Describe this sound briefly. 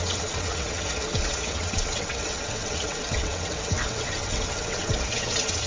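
Kitchen faucet running into a sink during hand washing.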